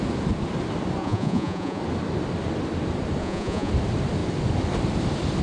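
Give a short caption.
Wind blowing across the microphone over the steady wash of rough, choppy sea.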